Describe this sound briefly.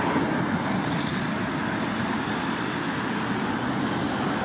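Steady street ambience: road traffic noise running throughout, with faint, indistinct voices.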